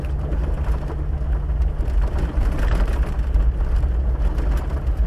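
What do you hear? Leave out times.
Off-road vehicle driving on a dirt road, heard from inside the cabin: a steady low engine note under the loud rumble of the tyres and body over the rough surface.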